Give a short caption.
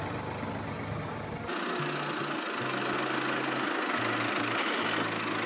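Tractor engine sound running steadily, the kind laid over toy-tractor footage rather than made by the toy itself.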